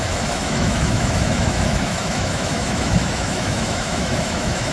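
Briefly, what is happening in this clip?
Small, low waterfall spilling over rocks into a shallow stream: a steady rush of falling water, with a low rumble that swells and fades underneath.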